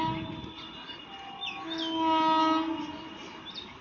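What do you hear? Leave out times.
Horn of an approaching WAP7 electric locomotive: a long blast.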